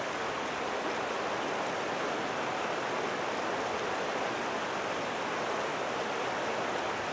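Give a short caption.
Steady rushing noise with no rhythm.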